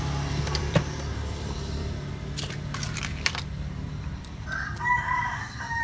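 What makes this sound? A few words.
rooster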